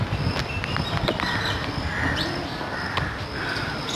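A few light clicks and taps of metal parts being handled at the oil filter cover of a Bajaj Discover 100 engine, as the filter cover is fitted back on. Most of the clicks come in the first second and a half.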